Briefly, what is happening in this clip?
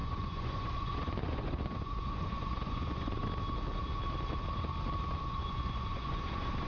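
Mosquito XET single-seat turbine helicopter in steady cruise flight, heard from inside its cockpit: constant loud rotor and engine noise with a steady high turbine whine over it.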